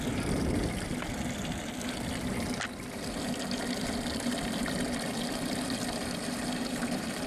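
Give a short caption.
Boat livewell pump (Tsunami T500 aerator) running with a steady hum while water splashes into the livewell.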